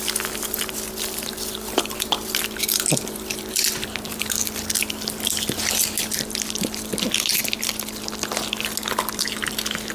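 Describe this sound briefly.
Italian greyhounds crunching and chewing popcorn, close to the microphone: irregular crisp crunches and smacks of chewing, over a steady low hum.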